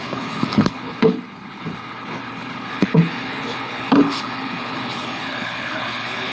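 Camera shutter clicking as pictures are taken: a few sharp, irregularly spaced clicks, some in quick pairs, the loudest about a second in.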